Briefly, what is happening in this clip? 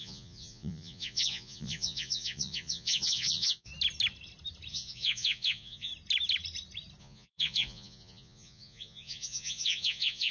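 Bar-winged prinia (ciblek) singing.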